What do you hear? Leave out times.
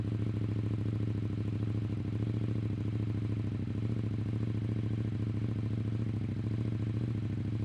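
KTM 790 Duke's parallel-twin engine idling steadily through an IxRace MK2 exhaust with the dB killer removed.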